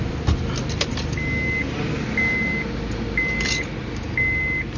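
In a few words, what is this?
car chime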